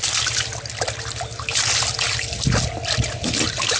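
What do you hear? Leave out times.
Hands splashing and sloshing in shallow muddy water, with irregular splashes and drips, as fish are grabbed by hand in the mud. A steady low hum runs underneath.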